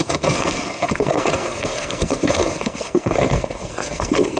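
Cardboard shipping boxes being handled and opened: irregular knocks, scrapes and rustles as the flaps are pulled open.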